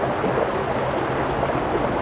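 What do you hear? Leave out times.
A shallow brook riffle rushing and splashing over rocks close to the microphone, a steady, unbroken rush of water.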